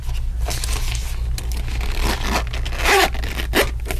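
The zipper of a zip-around wallet being pulled shut in a few quick strokes, the loudest about three seconds in.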